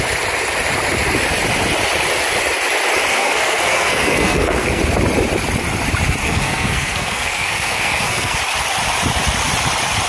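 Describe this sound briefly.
Small hill stream babbling and trickling over stones, a steady rushing hiss, with wind gusting on the microphone.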